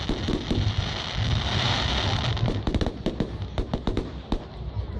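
Aerial firework shells bursting: a string of sharp bangs, a stretch of dense crackling in the middle, then a rapid volley of bangs from about three seconds in.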